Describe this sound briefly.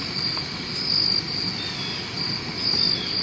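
Crickets chirping in a steady, pulsing high-pitched chorus, with a few short faint bird chirps.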